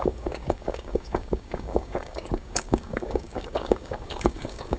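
Chewing a mouthful of cream carbonara spaghetti: a steady run of soft, wet mouth clicks and squelches, several a second.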